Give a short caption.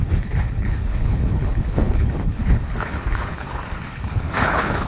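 Wind buffeting a GoPro Hero 6's microphone on a downhill ski run, with skis hissing and scraping over packed, groomed snow.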